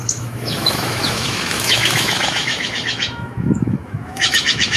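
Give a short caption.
Small songbirds chirping in short, rapid trills.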